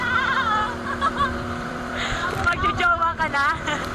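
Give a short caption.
Outrigger boat's engine running steadily under wind and the splash of a rough sea.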